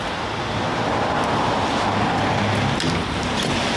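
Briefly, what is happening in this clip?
Knocks and scrapes of a thin wooden sheet, the camper's temporary ceiling panel, being lifted off the roof frame and handled.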